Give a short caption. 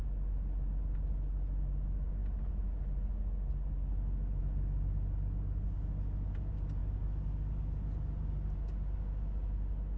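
Volvo FH4 500 hp truck's 13-litre six-cylinder diesel engine running steadily under way, a low even drone heard from inside the cab.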